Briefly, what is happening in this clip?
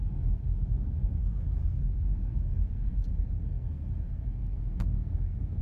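Steady low rumble of a car driving along a paved road, heard from inside the cabin.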